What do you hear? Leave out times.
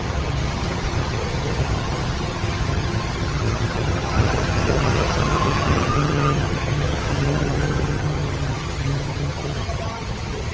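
Heavy rain pouring steadily onto the road and pavement, with the tyre hiss of passing traffic.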